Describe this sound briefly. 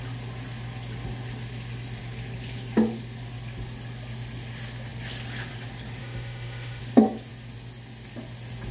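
Steady hum and hiss of kitchen background noise.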